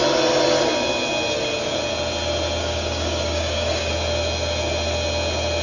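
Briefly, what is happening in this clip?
A Grizzly mini lathe's motor runs steadily with a whine made of several steady tones, spinning a brass ring on a mandrel.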